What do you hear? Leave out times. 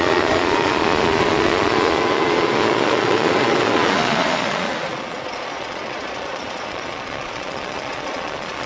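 Heavy wheeled farm tractor's diesel engine revving hard under load, towing a stuck SUV out of mud. It comes in three long surges, each rising in pitch, with a whine above.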